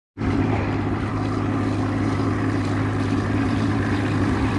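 Outboard motor running steadily at trolling speed, an even drone that cuts in abruptly a moment after a brief gap.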